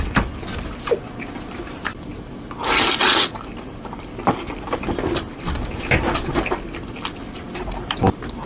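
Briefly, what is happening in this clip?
Close-up eating sounds: a man slurping and chewing spicy mixed noodles with raw beef.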